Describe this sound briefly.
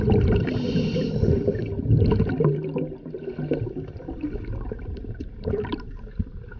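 Scuba regulator breathing heard underwater.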